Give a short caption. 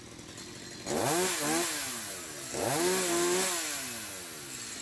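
Two-stroke chainsaw idling with the throttle blipped several times.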